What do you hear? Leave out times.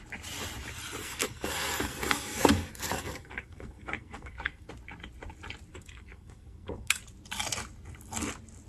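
Close-up eating sounds.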